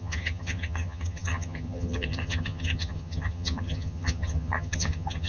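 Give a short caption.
A merle Chihuahua puppy eating canned pâté dog food from a plate: steady wet chewing and biting, made of many small rapid clicks.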